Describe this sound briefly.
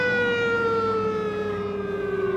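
Ambulance siren wailing.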